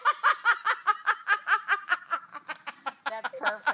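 A woman laughing hard: a long, unbroken run of quick, high-pitched 'ha' pulses, about six a second, weakening slightly near the end.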